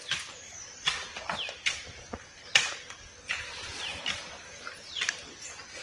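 Birds calling: many short calls sliding downward in pitch, repeated throughout, over faint outdoor background with scattered short clicks and rustles.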